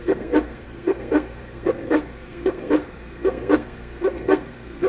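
Heartbeat sound from a Conair SU7 sound-machine clock radio, played through its small built-in speaker: a steady double thump, lub-dub, repeating about once every 0.8 seconds.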